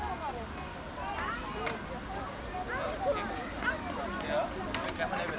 Hessenpark, Hessenpl., Linz - playground ambience /w fountain
playground ambience and fountain at Hessenpark, Linz.
(Sony PCM)